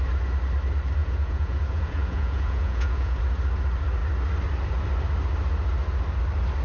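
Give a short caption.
CSX freight train passing close by: several diesel locomotives running with a heavy, steady low rumble over the noise of the cars rolling on the rails.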